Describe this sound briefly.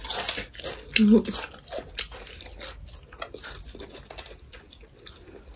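Eating noises close to the microphone: chewing, biting and lip smacking as the women eat rice and fried pork.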